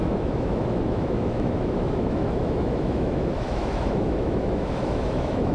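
Steady wind rush buffeting the rider's microphone at road speed, with a TVS Apache RR310's single-cylinder engine running beneath it while cruising.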